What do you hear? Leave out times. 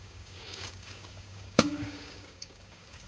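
Light clicks of a knife cutting avocado.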